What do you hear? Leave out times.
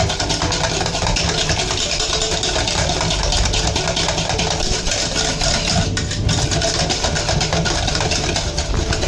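Wire hand whisk beating cake batter in a stainless steel bowl: a rapid, steady clatter of the wires against the metal bowl.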